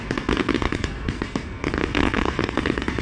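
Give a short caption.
Aerial fireworks display: a dense barrage of shell bursts and crackles that comes in surging waves.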